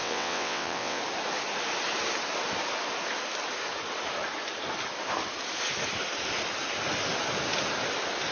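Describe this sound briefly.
Steady rush of wind and sea-wave wash, with wind buffeting the microphone in uneven gusts.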